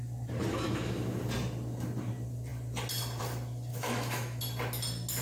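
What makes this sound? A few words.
dishwasher rack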